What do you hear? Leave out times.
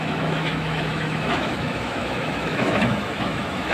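Kobelco hydraulic excavator's diesel engine running as it loads a dump truck, with irregular clanks and rattles of soil and stones dropping from the bucket into the steel truck bed.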